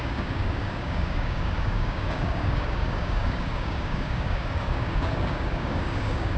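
Steady background rumble with an even hiss.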